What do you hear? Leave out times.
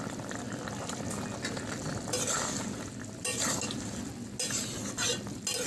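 A pot of potato and raw-banana curry simmering.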